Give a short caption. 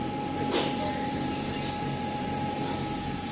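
Passenger river boat's engine running under way.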